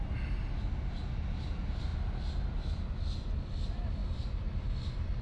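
A steady low outdoor rumble, with a faint high chirp repeating about two to three times a second from about a second in until near the end.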